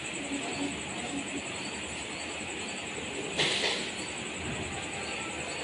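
Steady background hiss with a faint, high, fast-pulsing chirp running through it, like a night insect's trill. A little past three and a half seconds in comes a brief louder scratchy rustle.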